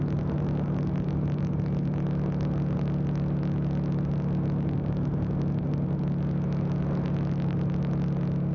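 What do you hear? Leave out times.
Buell XB9SX's 984 cc V-twin engine running steadily, recorded from on the motorcycle at cruising speed.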